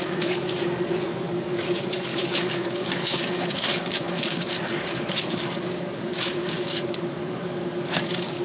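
Metal dog collar tags jingling and clinking in quick, irregular bursts as two dogs play-wrestle, with a faint steady hum underneath.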